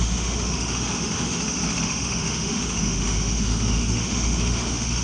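A steady low mechanical hum with a constant high insect buzz over it.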